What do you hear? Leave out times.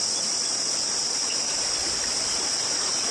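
Steady high insect chorus, like crickets, with a few brief bird chirps scattered through it.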